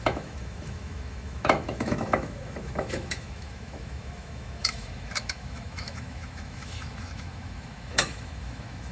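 Irregular metal clinks and knocks from work on the suspension, over a steady low hum. The loudest come about one and a half seconds in and again near the end.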